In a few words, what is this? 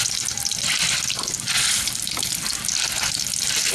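frying food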